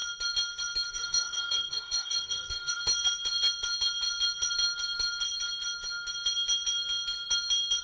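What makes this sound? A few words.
bell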